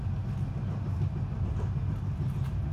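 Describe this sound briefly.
Fukui Railway F1000 low-floor tram running, heard from inside the car: a steady low rumble of wheels and motors, with occasional sharp clicks of the wheels over the track.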